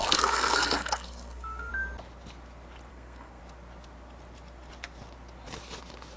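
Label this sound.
water dispenser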